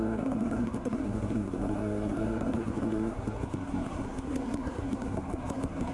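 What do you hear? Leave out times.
Dirt bike engine running while riding a trail, its pitch rising and falling again and again as the throttle opens and closes.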